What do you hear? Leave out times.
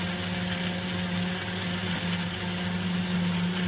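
Countertop blender motor running at a steady speed, puréeing fruit, yogurt and water into a smoothie: an even motor hum with a whirring hiss over it.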